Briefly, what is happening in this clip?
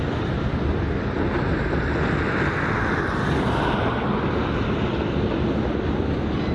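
Freight train rolling past with a steady, loud rumble of wheels on the rails.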